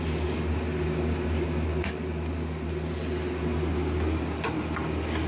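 Plastic clicks from handling a DVD: a sharp click about two seconds in as the disc pops off its case's centre hub, then several lighter clicks and taps as it is set on a portable DVD player's spindle and pressed into place, over a steady low hum.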